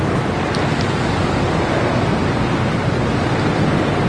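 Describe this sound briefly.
Choppy lagoon water splashing and lapping, with wind buffeting the microphone.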